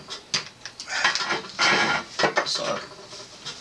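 Rustling and a few sharp knocks from objects being moved about on a desk, mixed with brief low muttering.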